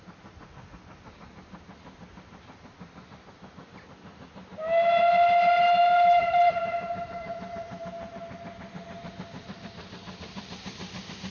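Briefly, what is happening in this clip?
GWR Large Prairie 2-6-2 tank locomotive No. 4144 approaching at the head of a passenger train, its rapid exhaust beats growing steadily louder.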